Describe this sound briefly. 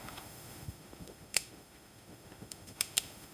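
Scattered sharp metallic clicks and clinks of a torque wrench on a milling-machine vise screw as the vise is clamped onto a test block, coming irregularly, some in quick pairs.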